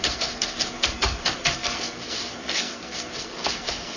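Fast, fairly even tapping, about seven taps a second, of a paint tool being dabbed onto a paper art journal page.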